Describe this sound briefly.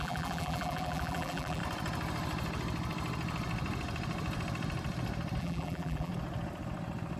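Single-cylinder diesel engines of two-wheel hand tractors chugging steadily under load while tilling mud.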